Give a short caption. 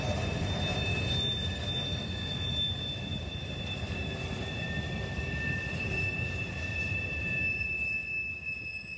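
Freight train of gondola cars rolling past: a steady rumble of steel wheels on the rails, with long high-pitched squeals from the wheels that hold and drift through the passage.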